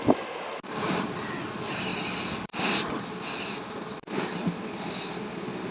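Aerosol spray can hissing in several short bursts as it coats a wooden knife handle, the longest about one and a half seconds in. A few light taps come just at the start.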